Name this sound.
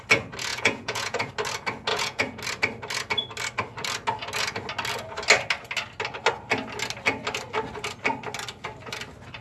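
ratchet wrench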